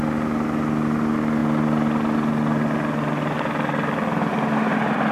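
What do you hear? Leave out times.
Aérospatiale AS 350 B Ecureuil single-engine turbine helicopter flying with a sling load on a long line. It starts as a steady hum with a clear pitch.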